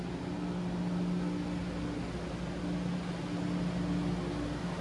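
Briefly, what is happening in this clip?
Steady machinery hum in the engine room of an electric-propulsion ship, with a droning tone that swells and fades slightly over a low rumble and hiss.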